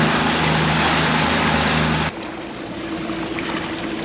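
Outboard motor of a small fishing boat running under way, a steady drone mixed with rushing water and wind. A little over two seconds in it cuts off abruptly to a much quieter, steady hum.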